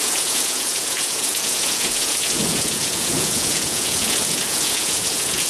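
Steady rain falling, with single drops ticking close by. About two and a half seconds in, a low rumble of distant thunder swells and fades over a second or so.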